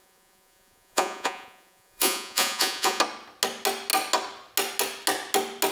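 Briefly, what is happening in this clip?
Foot peg pivot pin on a Husqvarna Norden 901 peg mount being knocked out with a hammer: a few single metal taps.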